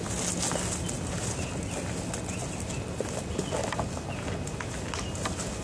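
Footsteps of two people walking on a dirt woodland trail: soft, irregular scuffs and taps on earth and dry leaves, with a few sharper ticks.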